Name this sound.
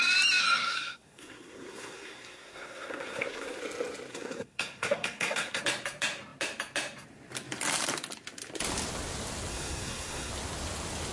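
kettle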